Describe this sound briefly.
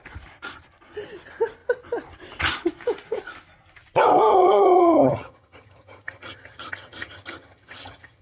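Siberian husky barking and vocalising in play.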